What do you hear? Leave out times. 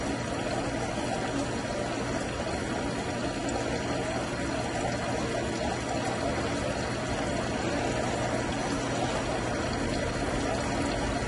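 Steady rush of running water, unchanging, with a faint low hum underneath.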